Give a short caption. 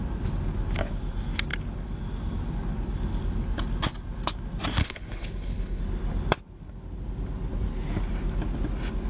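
Class 158 diesel multiple unit's engine running steadily.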